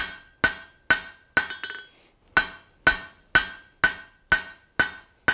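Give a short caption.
Hand hammer striking red-hot steel on an anvil, drawing out the tapered tip of a forged poker on its third heat.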